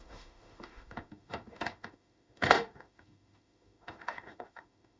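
Hard plastic toy parts clicking and knocking as small Little People figures are fitted into the seats of a plastic toy school bus, with one louder clack about halfway through.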